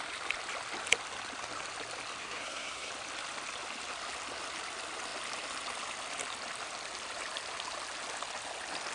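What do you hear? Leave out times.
Shallow runoff stream trickling over rocks and gravel, a faint even rush of water with a few small ticks.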